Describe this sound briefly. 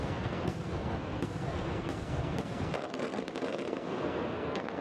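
Aerial fireworks display.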